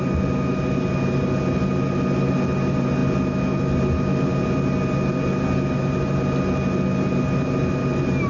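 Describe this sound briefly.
Steady loud jet noise inside the cabin of an Embraer ERJ-145: the low rumble of its rear-mounted Rolls-Royce AE 3007 turbofans, with a steady high engine whine that dips slightly now and then.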